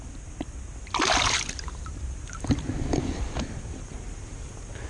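A fish splashing away as it is released by hand at the water's surface: one sharp splash about a second in, then a few smaller splashes and drips.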